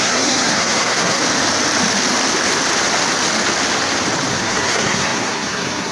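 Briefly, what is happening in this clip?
Muddy flash-flood water rushing fast down a narrow stone-walled channel.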